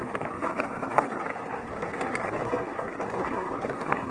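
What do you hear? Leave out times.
Scott Ransom full-suspension mountain bike rolling over rocky dirt singletrack: tyres crunching and the bike rattling.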